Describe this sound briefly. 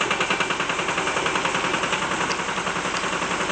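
Bobcat M611 skid-steer loader's engine running with an even, rapid beat.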